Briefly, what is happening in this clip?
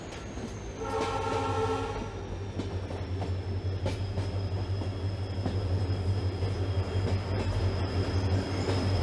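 Passenger train heard from an open coach doorway: a high, steady wheel squeal from the flanges grinding on a curve.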